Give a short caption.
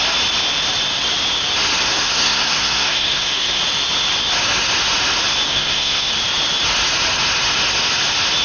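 Electric angle grinder with a thin disc grinding steel at the guard of a blade, a loud steady grinding noise with a high whine that comes and goes several times.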